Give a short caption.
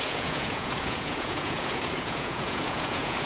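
Wooden roller coaster train rumbling along its track at speed: a steady, loud rushing noise throughout.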